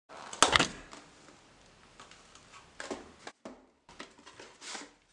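A Christmas cracker's ecosnap going off with a single sharp pop as the cracker is pulled apart, a quieter pop than a standard snap's bang. It is followed by softer rustling and crinkling of the card halves being handled.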